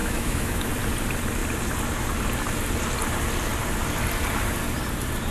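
Fry bread dough deep-frying in hot oil in a cast-iron skillet: a steady sizzle with small scattered pops.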